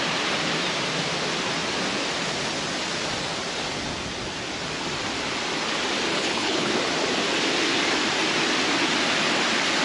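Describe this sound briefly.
Waterfall cascading over rocks.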